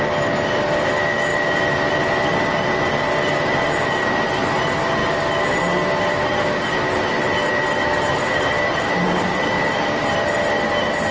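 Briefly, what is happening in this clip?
Steady machinery noise of a running chemical plant, motors and pumps, with a constant high whine over a dense hiss.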